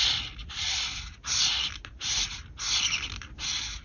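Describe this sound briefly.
Art marker nibs rubbing on colouring-book paper in back-and-forth colouring strokes.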